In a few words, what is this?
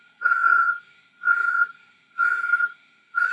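whistling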